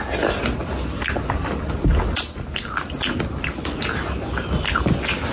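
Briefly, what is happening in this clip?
A person biting and chewing food close to the microphone: many wet, irregular mouth clicks and crunches, with one louder, longer crunchy stretch late on.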